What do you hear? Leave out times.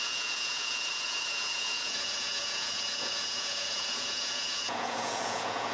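Band saw running and cutting a small workpiece by hand along a paper pattern: a continuous blade-and-motor noise with steady whining tones. The sound changes abruptly several times as the cut shifts.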